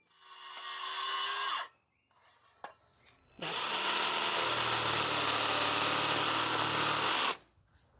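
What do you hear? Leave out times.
Stanley FatMax circular saw cutting across a wooden rafter: the motor whine wavers and sags under load through several passes.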